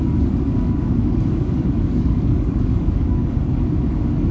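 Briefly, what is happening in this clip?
Cabin noise of a Boeing 737-900 on the ground with its CFM56 jet engines running.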